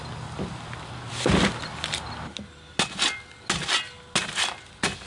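A heavy sack of concrete mix lands in a plastic wheelbarrow with one loud thud. About two and a half seconds in, a shovel blade starts chopping down into the paper sack to split it open: a run of sharp chops, about two a second.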